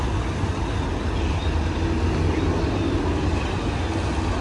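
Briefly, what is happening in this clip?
Steady low engine rumble in open-air ambience.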